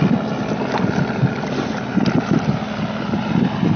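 Wind buffeting the microphone aboard a boat on open water: an uneven low rumble with irregular gusts.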